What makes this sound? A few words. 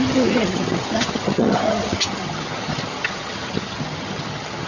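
footsteps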